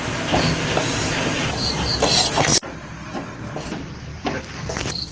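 Kitchen knife cutting through paneer and knocking on a wooden chopping board, with soft rubbing between strokes. The loudest knock comes just before three seconds in, then the sound drops away suddenly and a few softer taps follow.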